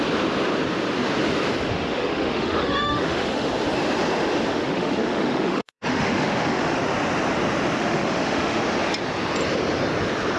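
Ocean surf breaking on the beach, a steady loud rush with wind on the microphone. The sound cuts out for a split second about five and a half seconds in.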